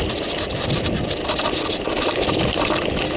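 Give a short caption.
Mountain bike ridden over loose, rocky singletrack, heard from a camera on the rider or bike: tyres crunching over stones and the bike rattling, with a steady hum and wind noise.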